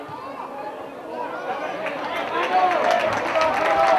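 Untranscribed shouting voices of players and spectators at an open-air football match, growing louder in the last two seconds with a scatter of sharp clicks.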